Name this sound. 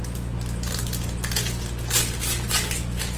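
pack wrapper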